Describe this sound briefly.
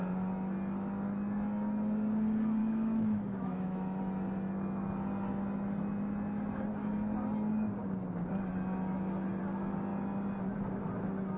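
Rally car's engine at high revs, heard inside the cabin over road noise.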